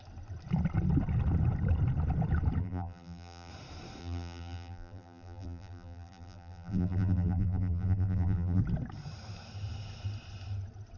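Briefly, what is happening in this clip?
Scuba diver breathing through a regulator underwater: a short hissing inhale.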